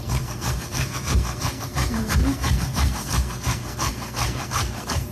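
Apple being grated by hand on a metal box grater: quick, even rasping strokes, about five a second, that stop shortly before the end.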